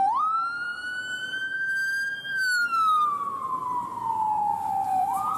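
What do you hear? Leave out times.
Fire engine sirens. First a siren wails slowly up and down.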